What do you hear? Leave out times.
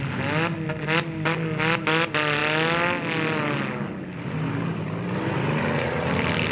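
Several demolition derby compact cars' engines revving up and down as they spin their wheels and ram each other in the mud.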